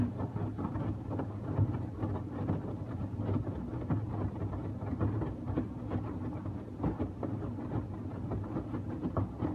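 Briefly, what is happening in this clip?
LG TurboWash front-loading washing machine's drum tumbling a wet cotton load in the main wash of a 60 °C cycle with steam: a steady motor hum under irregular splashes and knocks of laundry and water falling in the drum.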